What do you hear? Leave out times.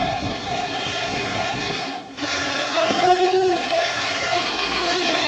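A small motor whining steadily.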